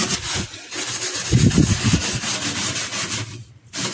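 A scouring pad scrubbed back and forth on a soapy metal gas stove top, working off burnt-on grease: a fast, scratchy rubbing with short pauses about a second in and just before the end.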